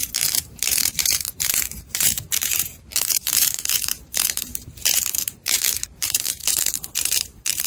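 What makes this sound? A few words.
crumbly clay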